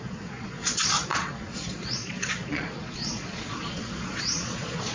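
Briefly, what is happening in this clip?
Newborn long-tailed macaque squeaking in short, high-pitched squeaks.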